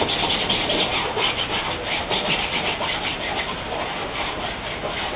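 A drawing tool scratching and rubbing against a large canvas in quick, irregular strokes.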